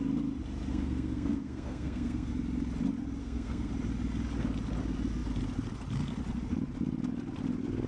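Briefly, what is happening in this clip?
Yamaha Ténéré 700 World Raid's parallel-twin engine running on an off-road lane, its note stepping up and down with the throttle. A few sharp knocks come through along the way.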